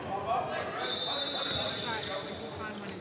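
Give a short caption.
A basketball being dribbled and bouncing on a hardwood gym floor, with high shoe squeaks and players and spectators calling out, all echoing in a large gym.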